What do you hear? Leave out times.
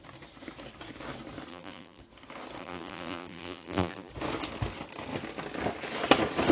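Unboxing packaging noise: a cardboard box is opened and a clear plastic blister tray of miniatures is pulled out and handled, crinkling and crackling with irregular rustles and sharp clicks.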